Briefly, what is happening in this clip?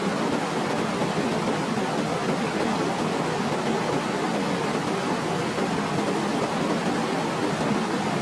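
Waterfall rushing steadily: an even, unbroken wash of falling water that does not change.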